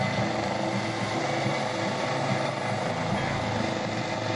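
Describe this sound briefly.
Coast Guard helicopter in flight, its rotor and engine running steadily.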